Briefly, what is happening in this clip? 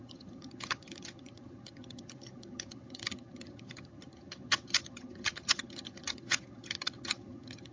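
A small mini 3x3 puzzle cube being solved by hand.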